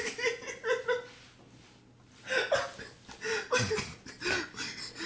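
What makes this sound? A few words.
laughter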